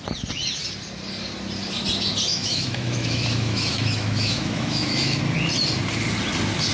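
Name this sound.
birds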